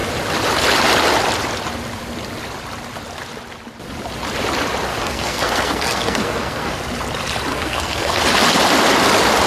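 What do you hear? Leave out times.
Ocean waves breaking and washing in, each a rush of surf that swells and recedes.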